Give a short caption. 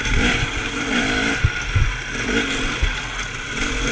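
Enduro motorcycle engine revving up and down repeatedly as the bike is ridden along a bumpy dirt trail, with frequent sharp knocks and thumps mixed in.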